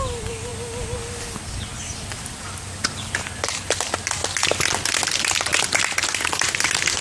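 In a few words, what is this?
singing, applause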